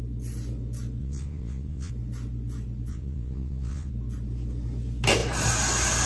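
Safety razor with a Nacet blade scraping through lathered stubble in short strokes, about two or three a second. About five seconds in, a tap comes on and water runs steadily into the sink as the razor is rinsed.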